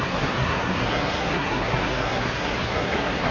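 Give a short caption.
Steady rush of the Benang Kelambu waterfall, many thin streams spilling down a vine-covered cliff into the pool below.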